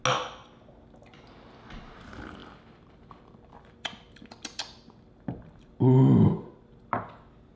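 Glass jars clinking together in a toast, then quiet drinking sounds and the glass jars being set down with small knocks on a wooden cutting board. Near the end there is a short vocal 'ahh' after a drink.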